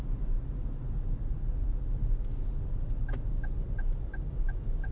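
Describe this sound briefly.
Steady low rumble of a car being driven.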